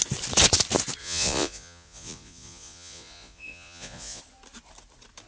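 Cardboard model boxes being handled on a shop shelf: a quick run of rustles and knocks in the first second and a half, then faint scattered clicks and scrapes.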